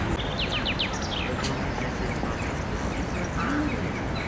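Small songbird chirping outdoors: a quick run of high, steeply falling notes about half a second in, then fainter repeated chirps, over steady low background noise.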